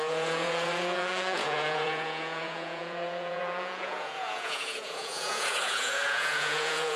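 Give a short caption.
Rally cars driven hard through a tarmac bend one after another, engines revving high and dropping back through gear changes. Lada saloons pass first.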